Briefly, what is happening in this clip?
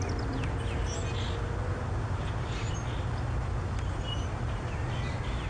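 Small songbirds chirping.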